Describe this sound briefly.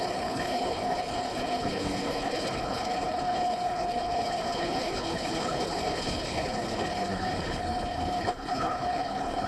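Onboard sound of an Apexocet Formula 500 race car at speed: its two-stroke engine running hard, its pitch sweeping up and down through the corners.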